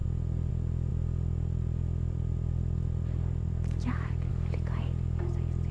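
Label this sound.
hum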